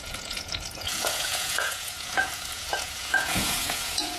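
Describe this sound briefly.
Sliced onion and cubed beef sizzling in hot oil in a pot as they stir-fry.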